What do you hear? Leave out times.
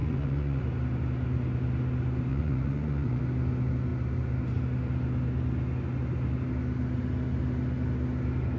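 Steady drone of a King Air F90's twin Pratt & Whitney PT6A turboprops in flight.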